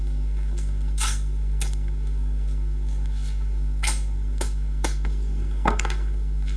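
Close-up mukbang eating sounds of mutton biryani eaten by hand: irregular wet smacks and clicks of lips and chewing, the sharpest about five and a half seconds in, over a steady low hum.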